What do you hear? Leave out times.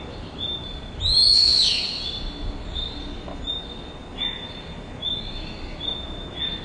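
Birds calling.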